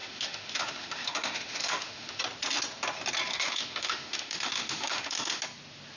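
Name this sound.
exhaust clamp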